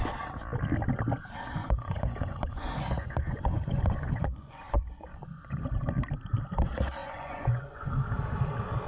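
Water gurgling and sloshing with a low rumble and many scattered knocks and clicks.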